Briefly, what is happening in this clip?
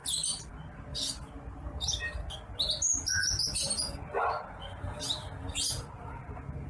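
A caged branjangan apung (titimplik), the paddyfield pipit, singing.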